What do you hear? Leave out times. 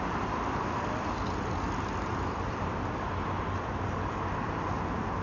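Steady road noise as a long column of bicycles rolls past on asphalt, with a hum of motor traffic beneath it.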